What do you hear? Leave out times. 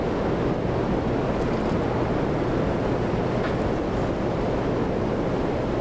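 Steady rush of fast-flowing river water from the Niagara River current.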